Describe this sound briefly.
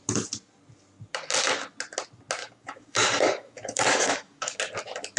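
Card packaging being handled and opened: irregular bursts of crinkling and tearing from pack wrappers and cardboard boxes.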